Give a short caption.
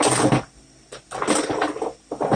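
Irregular rustling and light clacking of small makeup items being handled and rummaged through close to the microphone, in short uneven bursts with brief pauses.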